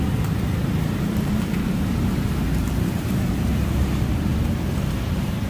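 Steady low rumble of street traffic, with vehicle engines running.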